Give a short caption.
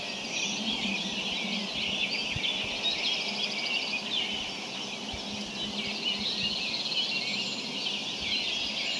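Dawn chorus: many songbirds singing at once, a faint, dense wash of overlapping high chirps and trills.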